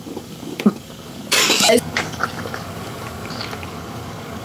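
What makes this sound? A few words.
voice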